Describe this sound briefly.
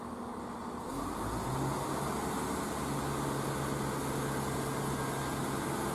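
ScotRail Class 170 Turbostar diesel multiple unit pulling away along the platform.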